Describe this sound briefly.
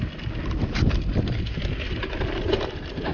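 Mountain bike rattling down a rough dirt trail: a steady low rumble of tyres over the ground with many quick clicks and knocks from the bike over bumps, and grass and brambles brushing against the bike and rider.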